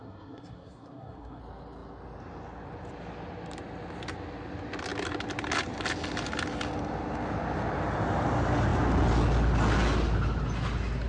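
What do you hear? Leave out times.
A vehicle driving on a rough unpaved track.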